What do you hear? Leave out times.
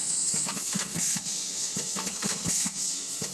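Automatic O-ring seal assembly machine (Yuanhan YH-DQZP01) running: rapid, irregular mechanical clacking and rattling over a steady hum.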